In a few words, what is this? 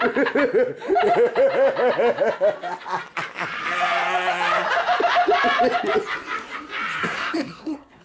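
laughter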